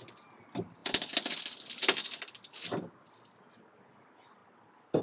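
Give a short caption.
Crackling and rattling as rotted floor debris is pulled loose and handled by hand, in two spells.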